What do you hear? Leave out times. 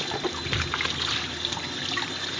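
Kitchen tap running into a glass bowl of vegetables in a stainless steel sink, with splashing as eggplants are rubbed clean under the stream.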